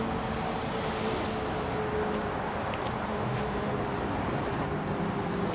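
Steady road-traffic noise with a constant mechanical hum.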